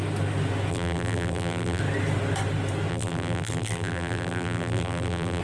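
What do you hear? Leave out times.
A slotted metal spoon stirs chicken pieces in gravy in a large metal pot.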